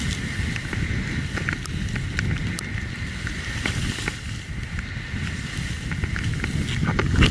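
Wind buffeting a body-worn camera's microphone in a mountain blizzard, a rough steady rumble with small clicks and rustles of clothing and gear. It swells into louder gusts right at the start and again near the end.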